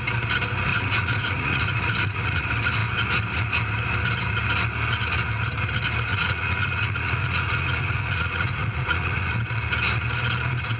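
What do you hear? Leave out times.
Desert race vehicle's engine running hard at a steady pace, heard from inside the cockpit, under a constant loud rumble and rattle from the rough course.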